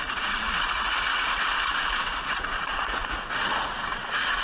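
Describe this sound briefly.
A sledge sliding fast over packed snow, a continuous scraping hiss.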